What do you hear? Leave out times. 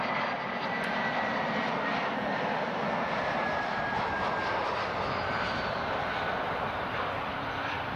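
A Boeing 747 freighter's jet engines run with a deep roar and a steady hum as it rolls out on a wet runway.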